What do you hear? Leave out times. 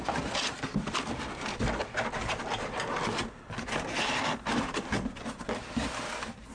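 Cardboard packaging being handled: a folding cardboard insert scraping and rubbing against the sides of a shipping box as it is lowered in and pressed into place.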